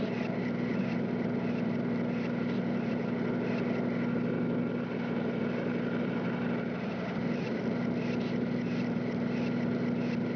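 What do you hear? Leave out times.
A machine running steadily with a low, unbroken drone, and faint light knocks now and then.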